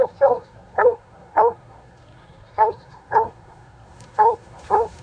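Dog barking in quick pairs, nine short barks in all, each rising then falling in pitch. Listeners hear it as a happy, playful bark.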